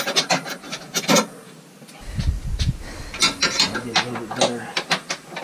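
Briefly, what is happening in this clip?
Hand ratchet clicking in quick runs as bolts on a transmission mount are turned, mixed with rubbing of tools and parts.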